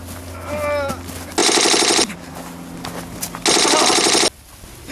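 Machine-gun fire in two short bursts, each under a second long and about two seconds apart, after a man's brief shout.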